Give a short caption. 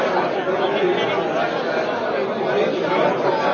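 Crowd chatter: many people talking at once in a large room, a steady hum of overlapping conversation with no single voice standing out.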